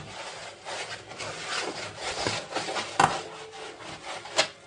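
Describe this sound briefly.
A hand rubbing and rolling moistened semolina around a wooden bowl, a steady gritty swishing.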